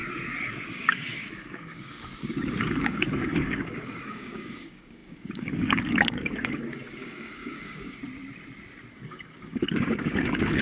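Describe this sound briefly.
Scuba diver breathing through a regulator underwater.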